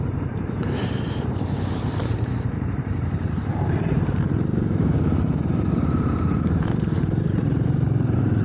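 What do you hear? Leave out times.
KTM 890 Adventure R's parallel-twin engine running steadily at road speed, under a steady rush of wind noise.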